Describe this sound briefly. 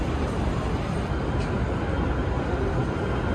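City street traffic: a steady wash of car and bus noise.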